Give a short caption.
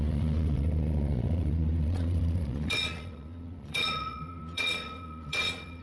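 Mechanical level-crossing bell (Läutewerk) of a hand-cranked barrier striking about fourteen single metallic rings.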